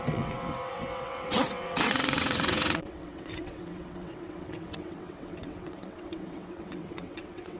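A power tool run in short loud bursts, a brief one about one and a half seconds in and a longer one ending about three seconds in. After that comes a steady low hum with light metallic clinks.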